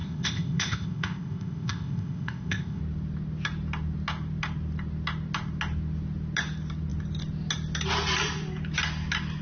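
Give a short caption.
A metal spoon stirring a flour-and-water slurry in a glass bowl, clinking against the glass in quick, irregular taps.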